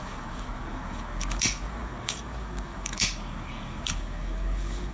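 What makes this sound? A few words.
lighter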